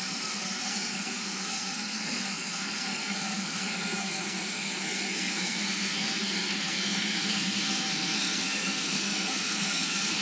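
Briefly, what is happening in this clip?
Steam locomotive running, heard from on board beside the boiler: dense irregular clatter and rattle with wind on the microphone.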